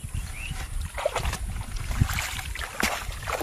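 Shallow pond water splashing and sloshing in short irregular strokes as a person wades through it, with a few stronger splashes in the second half.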